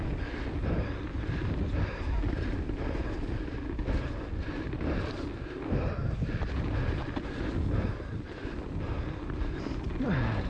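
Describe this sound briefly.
Wind rushing over the action camera's microphone as a hardtail mountain bike descends a dirt trail at speed, with tyre noise on the dirt and repeated knocks and rattles from the bike over bumps.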